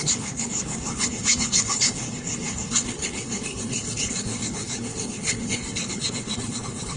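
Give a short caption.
A steel knife blade, the CPM 3V Gunny Hunter, is stroked back and forth on a wet Chosera #3000 water stone, making a steady gritty rubbing with scattered light clicks.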